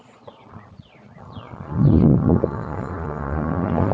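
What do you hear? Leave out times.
Wind rushing and buffeting over the camera microphone on a moving electric bike.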